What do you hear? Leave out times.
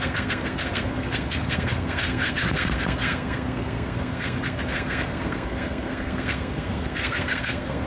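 Watercolour brush scratching and dabbing on paper in runs of quick short strokes, over a faint steady hum.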